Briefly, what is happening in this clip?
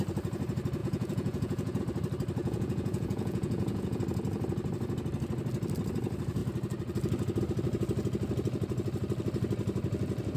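Engine of a small motorized outrigger boat (bangka) running steadily at an even speed.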